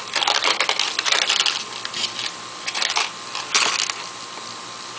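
Light clicks and taps of small metal charms and a swivel clasp being handled and fitted together, in short irregular clusters that stop about four seconds in.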